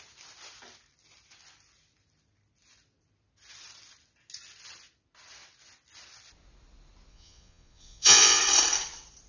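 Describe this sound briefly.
Clear plastic film crinkling in several short bursts as it is spread over a tray of dough balls.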